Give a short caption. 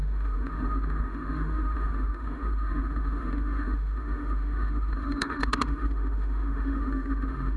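Wind rushing over the microphone of a handlebar-mounted camera on a moving bicycle.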